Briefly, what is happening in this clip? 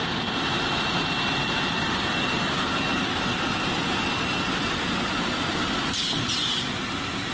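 Toilet-paper roll production machinery running: conveyors carrying cut rolls and a roll packing machine give a steady mechanical din and hiss.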